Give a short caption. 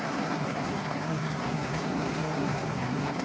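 Electric-motor-driven single-shaft waste shredder running steadily, a loud even hum and whirr with no breaks.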